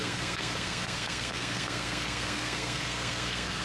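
Steady hiss and low hum of an old, worn television recording, with a few faint clicks, the loudest about half a second in.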